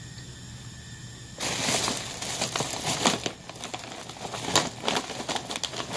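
Thin clear plastic carrier bag rustling and crinkling as a hand rummages inside it. The rustling starts about one and a half seconds in and comes in uneven crackly spurts.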